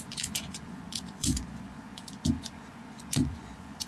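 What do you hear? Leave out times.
Plastic Lego bricks and plates clicking as they are handled and pressed together by hand: irregular sharp clicks, a few louder ones with a dull knock.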